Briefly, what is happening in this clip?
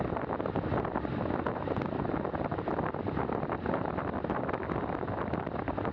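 Steady wind noise buffeting the microphone of a bike-mounted action camera on a road bike at about 40 km/h, mixed with tyre and road noise and scattered small ticks and rattles.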